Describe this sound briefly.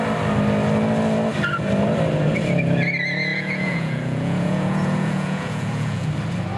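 Subaru Legacy's flat-four engine revving and easing off as the car is driven sideways through cones on a wet skidpan.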